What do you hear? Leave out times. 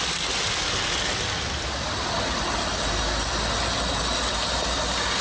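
Model train running on a garden railway, a steady rolling rumble and hiss of its wheels on the rails and its motor hum.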